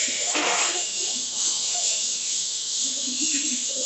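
Chalkboard duster wiping chalk off a blackboard: a steady scrubbing hiss, with one sharper, louder stroke about half a second in.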